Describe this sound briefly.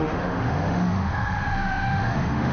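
Engines of drift cars in a tandem slide, revving hard.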